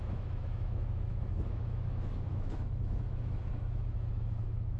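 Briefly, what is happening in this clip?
A vehicle driving at steady speed: a low, unchanging drone of engine and road noise.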